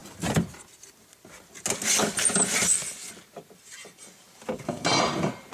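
Clicks, knocks and scraping of hands and parts being worked inside a car door, as the loosened window run channel is slid out of the way. There are a few sharp clicks at the start, and longer scraping rustles about one and a half seconds in and again near the end.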